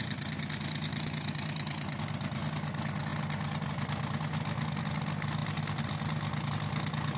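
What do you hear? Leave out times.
Supercharged nitromethane-fuelled front-engine dragster engine idling with a loud, steady cackle through open zoomie headers, not revved.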